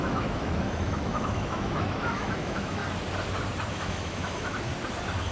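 Man-made river-rapids ride channel: whitewater rushing steadily over rocks, with a low hum underneath.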